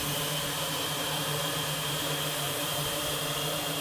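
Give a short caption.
Electric multicopter's motors and propellers humming steadily, with a thin high whine above the low hum.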